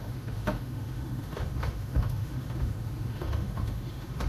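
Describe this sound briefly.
Wooden spoon knocking and scraping against a frying pan as pieces of tilapia are turned, a string of light, irregular clicks over a low steady hum.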